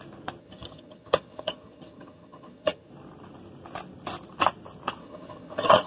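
Cardboard box of a Lego set being handled and opened by hand: scattered short crinkles and clicks of card and packaging, the loudest about five and a half seconds in.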